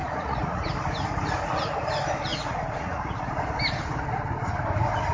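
Steady rushing noise of a swollen, flooding river, with a bird calling over it: a quick run of short downward chirps, then two single calls later on.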